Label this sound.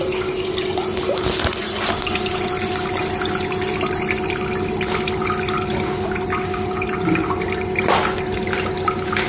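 draining water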